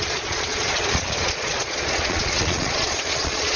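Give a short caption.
Heavy rain pouring steadily onto a wet paved yard, a continuous hiss of falling and splashing water.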